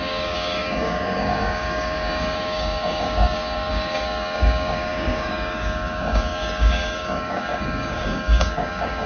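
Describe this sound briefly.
Small cordless electric pet clipper running steadily with a faint, even buzz as it shaves the fur between a dog's paw pads.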